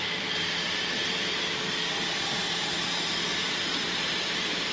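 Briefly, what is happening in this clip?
Steady rushing of ventilation blower machinery, with a constant low hum and a few faint high steady tones under it.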